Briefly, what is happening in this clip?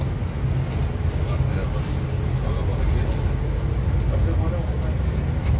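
Cabin noise inside a Neoplan Tourliner coach on the move, heard from the front seat.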